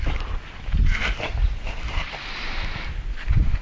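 Footsteps and handling noise on the microphone as the camera is carried, irregular low thumps with some rustling, and a heavier thump about three and a half seconds in.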